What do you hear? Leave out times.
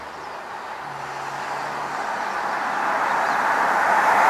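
A car approaching along the road.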